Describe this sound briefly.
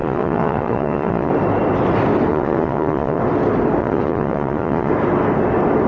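Ship's pump-room machinery running with a loud, steady roar and a constant low hum.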